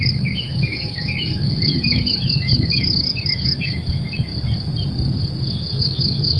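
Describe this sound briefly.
Insects trilling in a high, pulsing chorus that keeps going throughout.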